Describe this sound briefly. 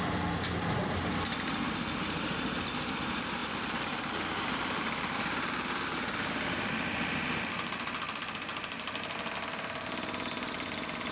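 Excavator-mounted hydraulic breaker hammering pavement, a fast continuous run of blows.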